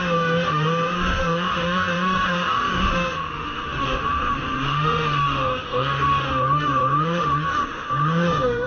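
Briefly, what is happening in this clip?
Two-stroke engine of a 1979 Arctic Cat Jag 3000 snowmobile racing at high revs, its pitch rising and falling continually as the throttle is worked, with brief dips in revs now and then.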